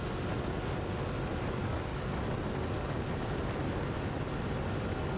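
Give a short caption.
Motorcycle engine running at a steady cruise, with wind noise rushing over the microphone.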